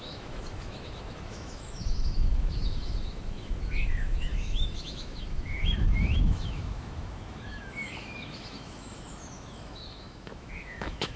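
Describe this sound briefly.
Small songbirds chirping, many short rising and falling notes, over gusts of wind rumbling on the microphone.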